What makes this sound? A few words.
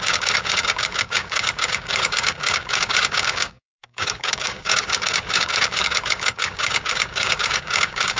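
typewriter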